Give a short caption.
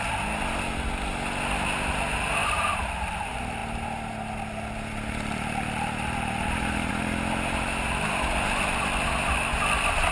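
BMW F800GS parallel-twin engine running under way, its pitch rising and falling several times as the throttle is opened and eased off, over a low rumble.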